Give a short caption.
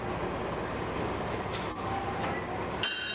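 Steam locomotive No. 9351 moving slowly along the track: a steady rumble and hiss.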